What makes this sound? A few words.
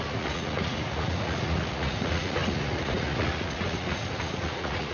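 ambient noise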